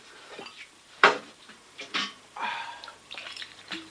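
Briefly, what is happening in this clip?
Cups and crockery clattering and clinking on a wooden table as coffee is served: a string of sharp knocks and rattles, two of them louder.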